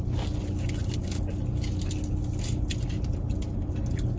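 Eating crispy fried chicken: the meat is pulled apart and chewed, with many small wet clicks and crackles, over the steady low hum of a car's air conditioning.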